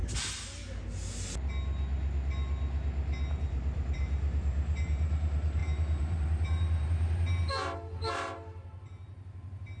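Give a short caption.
Metra MP36PH-3S diesel locomotive hauling a bilevel commuter train past at close range: a loud, steady low engine drone with its bell ringing at an even beat.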